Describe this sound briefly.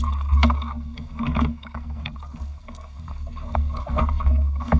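Water splashing and sloshing around a kayak while a large Chinook salmon is fought to the landing net. Under it runs a low rumble of wind buffeting the microphone, with scattered knocks and clicks of gear and net handling.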